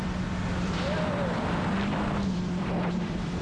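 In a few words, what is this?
motorboat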